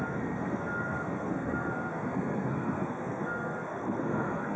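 Steady low rumble of outdoor harbour noise with wind on the microphone, and a faint high beep that comes and goes several times.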